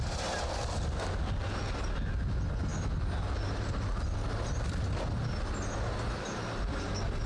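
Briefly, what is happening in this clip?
Caterpillar tracked delimber working: its diesel engine and hydraulics run with a steady whine over a heavy rumble.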